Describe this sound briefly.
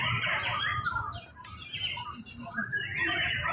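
Several white-rumped shamas (murai batu) singing at once.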